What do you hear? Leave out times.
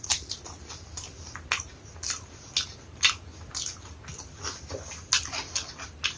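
Close-miked chewing of a hand-fed mouthful of rice and dal.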